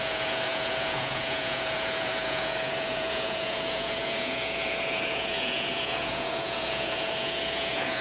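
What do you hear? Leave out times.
Shark vacuum cleaner with its crevice tool running steadily with a high whine, sucking at a pile of sequins and confetti on carpet, with crackly rattling and a few sharp clicks as pieces are drawn into the nozzle.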